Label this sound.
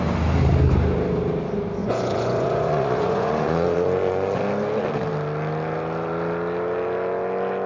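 car engine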